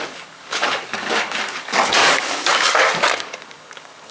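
Broken concrete and debris crunching and clattering: a run of irregular knocks and scrapes, loudest about two to three seconds in, then dying down.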